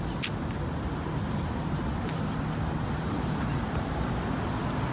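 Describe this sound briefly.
Steady city road traffic.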